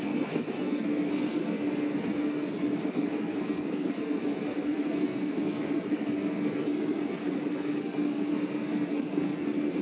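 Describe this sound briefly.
Jet airliner's engines at takeoff power during the takeoff roll, heard from inside the cabin: a loud, steady rush of noise with a constant low hum running through it.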